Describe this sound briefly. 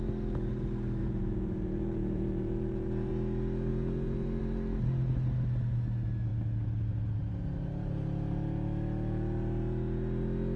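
1993 Honda VFR750 (RC36) 90-degree V4 engine through its modified original muffler, heard from the rider's seat while riding: the engine note climbs and falls with the throttle.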